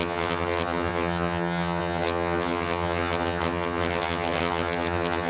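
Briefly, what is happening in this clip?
Heavy rain falling steadily: a dense, even hiss with scattered small drop splashes.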